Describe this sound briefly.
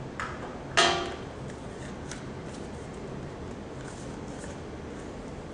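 Cardboard mailing tube knocked and set down on a glass tabletop: a scattered series of dull knocks.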